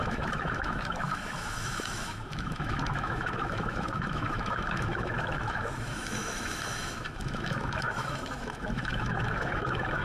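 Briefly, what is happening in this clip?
Underwater sound through a dive camera's housing: a steady watery rush.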